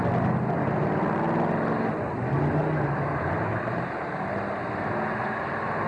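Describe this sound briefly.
Several demolition derby cars' engines running and revving together as the cars manoeuvre and ram one another, rising and falling in pitch over a steady din.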